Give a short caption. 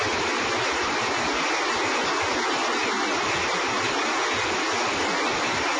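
Continuous loud rushing roar from a multi-barrel rocket launcher firing its salvo, steady throughout with no separate bangs standing out.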